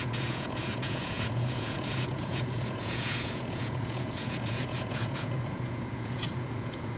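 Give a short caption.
Airbrush spraying paint: a hiss that starts and stops in many short bursts as the trigger is worked, with a few longer unbroken passes, over a steady low hum.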